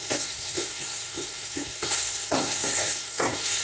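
Chopped onions frying in oil in a stainless steel kadai, sizzling steadily, while being stirred in repeated strokes that scrape against the pan, the loudest a little past the middle.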